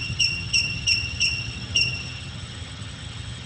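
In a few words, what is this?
chirp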